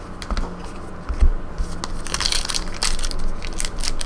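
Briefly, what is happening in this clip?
Trading-card pack wrappers tearing and crinkling as packs are opened by hand, in several separate bursts, with the light rustle of cards being handled between them.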